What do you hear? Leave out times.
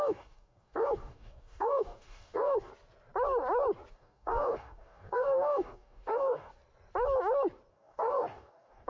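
A blood-trailing hound baying a wounded buck that has stopped and stands at bay.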